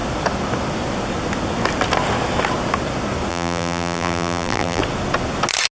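Steady low background hiss with a few faint scattered clicks of a handheld camera being handled. Near the end a short loud crackling burst, then the sound drops out for a moment at a recording cut.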